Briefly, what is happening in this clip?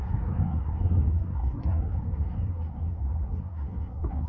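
Steady low road rumble of a moving car heard from inside the cabin, tyres and engine.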